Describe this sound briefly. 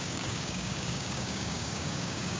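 Road traffic of motorcycles and cars running steadily over a level crossing, engines and tyres.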